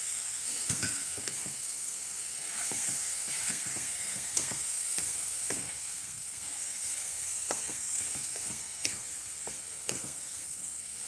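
Taro stems sizzling in oil and fried spice paste in a metal wok, stirred with a wooden spatula that scrapes and knocks against the wok now and then.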